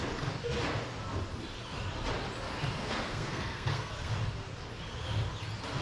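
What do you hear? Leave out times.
Several electric radio-controlled short course trucks racing on a carpet track: faint whines from the motors rising and falling, tyres scrubbing, and frequent clicks and clatter as the trucks hit the track boards and each other.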